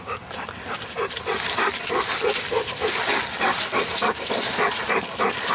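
Dog panting, about three breaths a second, getting louder toward the end as the dog comes close to the microphone.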